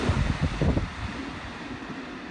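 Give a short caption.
Electric commuter train approaching and running past along the platform.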